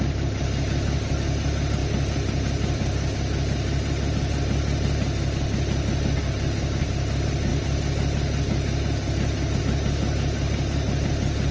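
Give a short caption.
An engine idling steadily, its speed and loudness unchanging throughout.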